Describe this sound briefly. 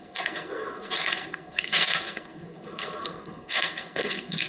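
Close-miked eating.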